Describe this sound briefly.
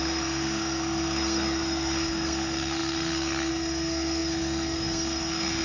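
Align T-Rex 500 electric radio-controlled helicopter in flight: a steady whine from its motor and spinning rotors.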